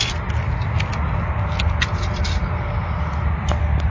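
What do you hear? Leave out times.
Steady low rumble of wind buffeting a phone microphone, with a few faint clicks.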